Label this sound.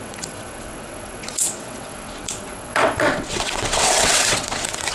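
plastic bag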